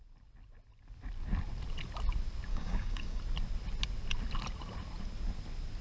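Sea water sloshing and splashing around a camera held at the waterline, with many small sharp splashes over a low rumble; it starts about a second in.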